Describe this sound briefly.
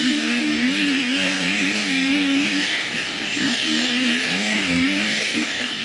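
Husqvarna enduro motorcycle engine heard close up from on board, revving up and dropping back over and over as the rider opens and closes the throttle and shifts gears.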